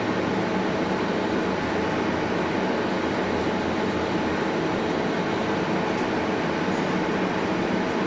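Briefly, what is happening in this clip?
A train running steadily, heard from the driver's cab.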